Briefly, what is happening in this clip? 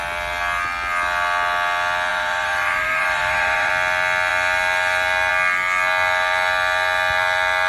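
Electric pet hair clippers buzzing steadily as they run over a cat's belly fur.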